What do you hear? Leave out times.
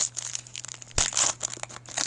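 Foil wrapper of a Topps Chrome baseball card pack crinkling and tearing as it is ripped open.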